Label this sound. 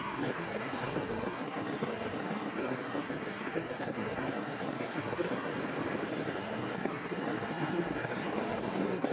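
aircraft engine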